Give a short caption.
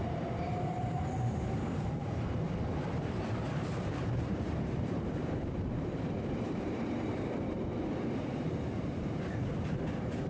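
Container freight train wagons rolling steadily past at speed, a continuous rumble and rattle of wheels on rails.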